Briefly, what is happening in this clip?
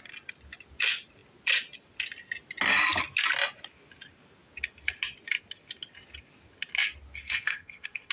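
Handling clicks and taps as a plastic toy train cattle wagon is unscrewed and taken apart by hand with a screwdriver: irregular small clicks of plastic parts and metal on plastic.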